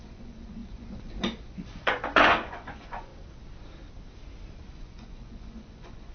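Hard parts of a small CNC router frame being handled during hand assembly: a light click about one and a half seconds in, then a short clatter of knocks just after two seconds, the loudest moment, and a few faint ticks after.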